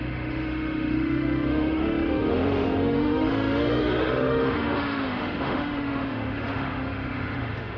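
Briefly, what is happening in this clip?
2023 Honda CRF250F's four-stroke single-cylinder engine running under a rider on a trail, its pitch climbing and falling several times as the throttle is worked.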